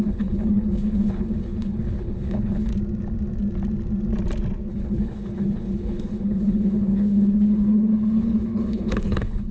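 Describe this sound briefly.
Cargo bike rolling along a paved path: wind rumble on the action camera's microphone over a steady hum.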